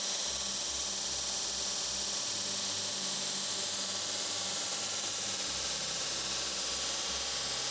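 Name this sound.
belt grinder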